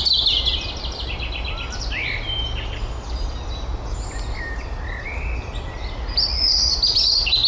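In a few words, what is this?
bird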